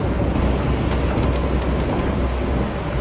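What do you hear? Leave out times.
Steady low rumble of station ambience in an open concourse, with a few faint clicks.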